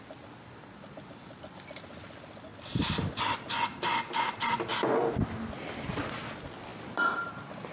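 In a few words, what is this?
aerosol spray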